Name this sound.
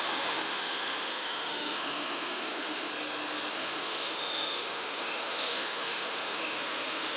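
plunge saw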